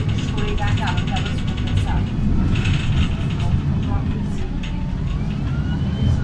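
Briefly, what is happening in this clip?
Inside a MAN NL313 CNG city bus on the move: the low rumble of its natural-gas engine and the road, with interior fittings rattling and clicking. Whining tones dip down and rise back up in pitch a few times.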